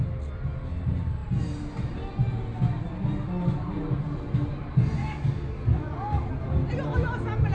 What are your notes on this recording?
From the street to go into the shopping center, Traffic Sound, Crowd, Binaural recording, Zoom H6+ Soundman OKM II